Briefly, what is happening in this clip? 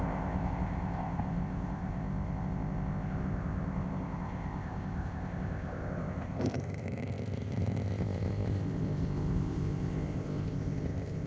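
Steady, loud, low engine rumble of cars and trucks driving through an intersection, classic muscle cars among them.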